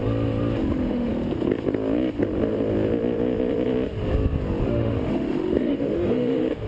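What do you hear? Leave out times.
Dirt bike engine revving up and down constantly as it is ridden through tight singletrack.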